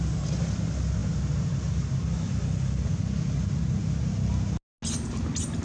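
Wind buffeting the camera microphone: a steady, uneven low rumble. The sound drops out for a moment about four and a half seconds in, and a few short crackles follow.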